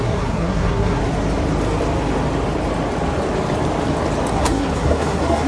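Twin inboard engines of a 2001 Carver 444 motor yacht idling cold in gear, a steady low rumble, with water churning and splashing at the stern. A few small clicks near the end.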